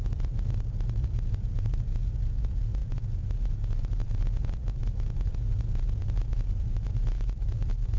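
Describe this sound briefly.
Car driving over an unpaved forest track, heard from inside: a heavy low rumble from the tyres and body with a fast crackle of gravel.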